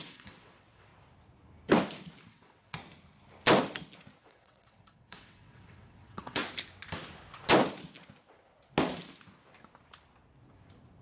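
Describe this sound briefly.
AR-15 rifle firing single shots in slow semi-automatic fire.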